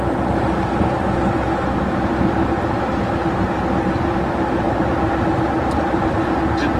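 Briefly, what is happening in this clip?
Steady engine and road noise inside a vehicle's cab while driving, an even drone with a faint steady hum and no change in pace.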